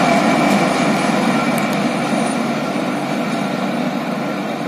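TES diesel locomotive moving away along the track, its steady engine drone fading gradually.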